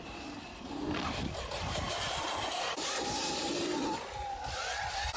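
Sur-Ron electric dirt bike riding over dirt: its electric motor whine rises and falls, with tyre noise on the dirt. The sound changes abruptly about three seconds in.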